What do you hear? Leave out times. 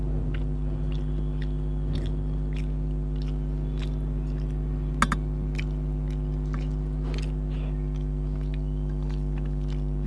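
Close-miked chewing and mouth sounds of a man eating rice and fish curry by hand: scattered soft clicks and smacks.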